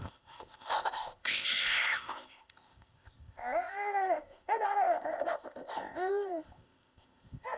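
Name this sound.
baby laughter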